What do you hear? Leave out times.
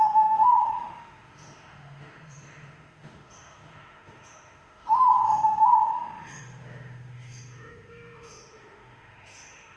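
White zebra dove (perkutut) cooing.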